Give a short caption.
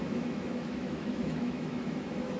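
Cabin running noise of an airport people mover (Pearson's LINK Train) cruising along its elevated guideway. It is a steady hum and rumble that holds even throughout.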